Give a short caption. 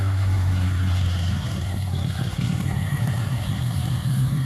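A 2008 Dodge Ram 3500's 6.7-litre Cummins turbo-diesel inline-six idles steadily.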